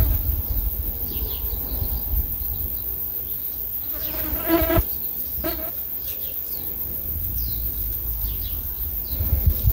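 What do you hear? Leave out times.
Outdoor ambience.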